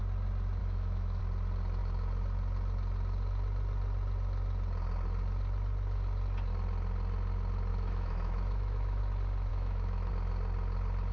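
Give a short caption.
Log truck's diesel engine running steadily, powering the hydraulic knuckleboom loader mounted on the truck as it loads logs. The engine note shifts briefly a few times as the loader works.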